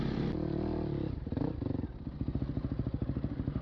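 Single-cylinder four-stroke enduro dirt bike engine running steadily under throttle, then dropping about a second in to an even, pulsing idle.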